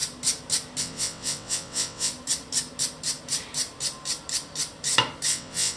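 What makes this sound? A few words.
wire brush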